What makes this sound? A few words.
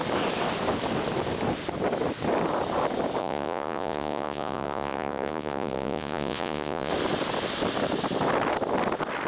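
wind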